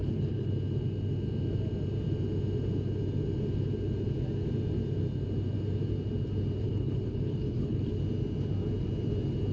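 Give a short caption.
Steady cabin drone of an ATR 72-500's Pratt & Whitney PW127 turboprop engines and six-blade propellers in flight, a deep hum with a thin, steady whine high above it.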